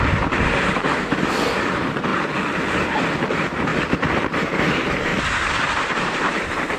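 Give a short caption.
Knobby mountain-bike tyre rolling over snow, a steady crackly crunch, with wind buffeting the microphone.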